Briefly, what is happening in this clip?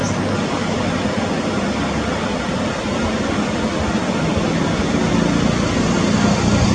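A steady background hiss.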